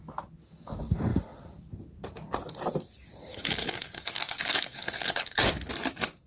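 Foil wrapper of a football trading-card pack crinkling and being torn open, starting about three seconds in, after a few faint handling taps.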